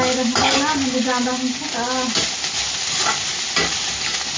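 Small dried sidra fish sizzling as they fry in hot oil in a wok, stirred with a metal spatula that clicks and scrapes against the pan again and again. A steady humming tone sounds over it for the first couple of seconds.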